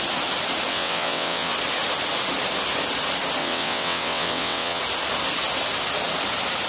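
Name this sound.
waterfall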